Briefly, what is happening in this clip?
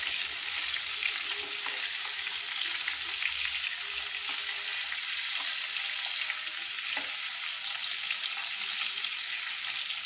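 Marinated prawns frying in hot oil in a steel kadai, a steady sizzling hiss as they are turned with a metal spatula.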